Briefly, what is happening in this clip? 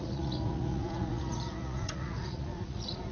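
White-tailed bumblebee workers buzzing in flight: a steady hum that wavers slightly in pitch. Faint high bird chirps come now and then.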